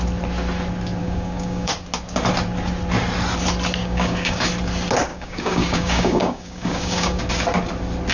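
A knife slitting the packing tape on a cardboard shipping box and the flaps being pulled open: a run of sharp clicks, scrapes and cardboard rustles starting about one and a half seconds in, over a steady low hum.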